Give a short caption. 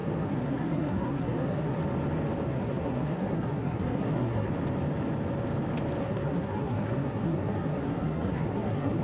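Airbus A321 jet engines at high power during the take-off roll, heard from a cabin seat over the wing: a steady loud rush with a droning fan tone over a low rumble from the wheels on the runway.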